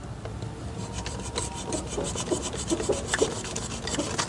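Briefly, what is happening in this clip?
A knife blade sawing and scraping against the bars of a plastic crate, cutting through the plastic in repeated rasping strokes.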